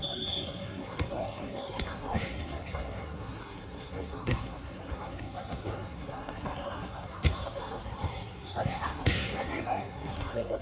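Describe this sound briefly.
Dodgeballs hitting the hard court during play: a scatter of short, sharp impacts.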